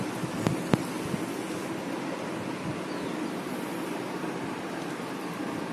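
Steady background hiss of room noise, with two short sharp clicks close together about half a second in.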